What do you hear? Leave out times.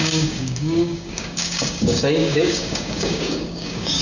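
Background voices talking, with scattered knocks and clicks from cardboard boxes of concrete tiles and loose tiles being handled.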